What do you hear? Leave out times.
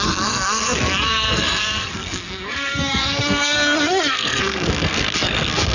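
Radio-controlled speedboat's motor buzzing at high revs as the boat speeds away across the water, its pitch wavering up and down with the throttle.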